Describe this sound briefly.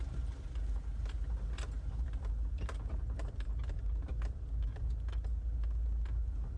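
Car driving over a rough gravel track, heard from inside the cab: a steady low rumble of engine and tyres, with frequent clicks and rattles from stones and loose fittings.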